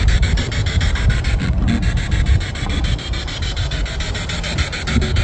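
Spirit box sweeping rapidly through radio stations at a fast sweep rate. It gives a steady hiss of static chopped into about six or seven clicks a second.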